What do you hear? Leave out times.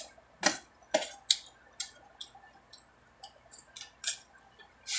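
Close-up eating sounds of a person chewing a mouthful of food: irregular wet mouth clicks and lip smacks, sometimes several in quick succession.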